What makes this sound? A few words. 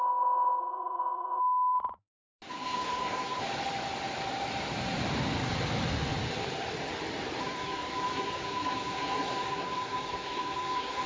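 wind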